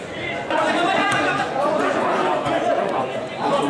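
Several people talking close by, their voices overlapping into indistinct chatter.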